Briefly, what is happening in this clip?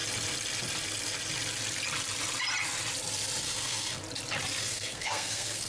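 Tap water running and splashing into a plastic colander in a steel sink while hands rinse and squeeze seaweed, with a few short knocks and clatters.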